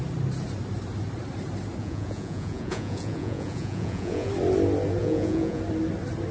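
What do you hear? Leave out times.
CNC laser cutting machine running as it cuts a pattern in steel sheet: a steady low mechanical drone with a few sharp clicks.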